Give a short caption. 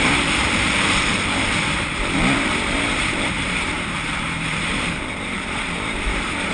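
Off-road racing vehicle engines running and revving, with short rising sweeps in pitch recurring throughout over a continuous noisy background.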